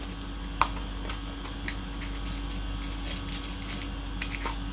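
Small clear plastic tackle box being handled, giving scattered light clicks and taps, the sharpest about a second in, over a steady low hum.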